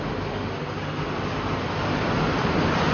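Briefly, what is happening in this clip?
Road traffic.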